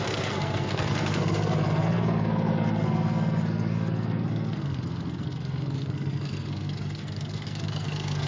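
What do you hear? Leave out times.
Engines of armoured fighting vehicles running as they drive past close by.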